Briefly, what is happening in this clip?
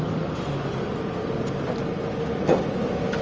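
Gotha T2-62 two-axle tramcar approaching and passing close by on its rails.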